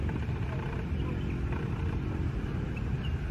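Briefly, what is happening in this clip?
Boeing 737 jet engines running at low taxi power: a steady low rumble.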